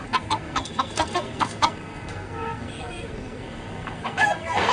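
Rooster clucking: a quick run of short, sharp clucks, about four a second, in the first two seconds, then a louder, longer call near the end.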